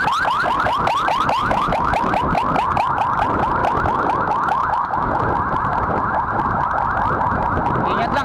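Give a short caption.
Heavy wind buffeting on a bike-mounted camera's microphone while riding at speed.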